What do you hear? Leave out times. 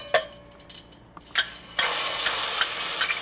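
Sofrito cubes dropped into hot canola oil in an aluminum caldero: a few light knocks.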